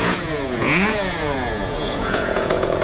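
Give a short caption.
Chainsaw engine revved again and again, its pitch sweeping up and down.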